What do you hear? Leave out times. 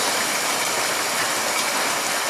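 Tap water gushing from a faucet into a steel bowl of blanched pork belly cubes, rinsing them clean after blanching.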